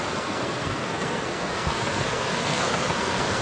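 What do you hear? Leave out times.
Snowy River running high after overnight rain.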